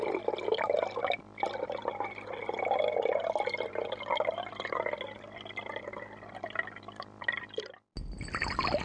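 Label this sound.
water pouring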